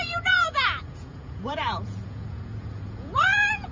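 A woman shouting angrily, her voice breaking into high, strained yells that swoop up and fall away, over the low steady hum of an idling car.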